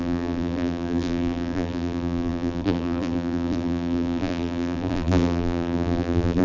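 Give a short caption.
C151A metro train's passenger doors and the platform screen doors sliding open.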